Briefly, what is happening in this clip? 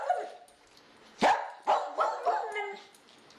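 A dog barking and yipping in three bouts of short calls.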